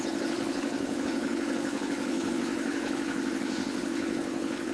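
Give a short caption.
Toyota Tundra's V8 engine idling steadily, with a few faint high chirps.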